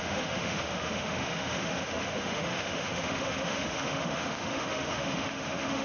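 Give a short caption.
New Holland CR8.80 combine harvester working through standing corn: a steady, loud mix of engine and threshing machinery, with stalks being torn and chopped by the Geringhoff 8-row corn head.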